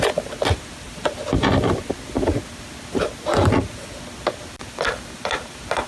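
Plastic Littlest Pet Shop figurines being handled and set down on a wooden surface: irregular light clicks and taps with a few short scuffs.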